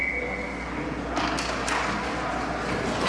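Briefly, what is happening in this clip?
Ice hockey play in an indoor rink: sticks, puck and skates on the ice.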